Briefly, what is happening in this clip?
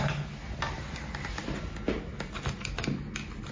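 White plastic suction-cup shower foot rest clicking and knocking against the wall as it is pushed and pulled by hand.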